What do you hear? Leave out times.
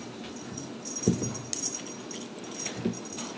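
Small bell jingling in short bursts as kittens bat at a feather wand toy, with a few soft thumps of kittens pouncing on the rug.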